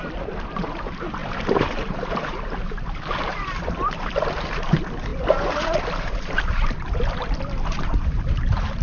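Sea water splashing and sloshing with irregular knocks, and faint distant voices.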